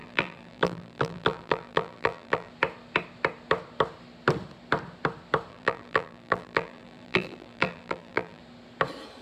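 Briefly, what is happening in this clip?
Kitchen knife chopping hard-boiled eggs on a wooden cutting board.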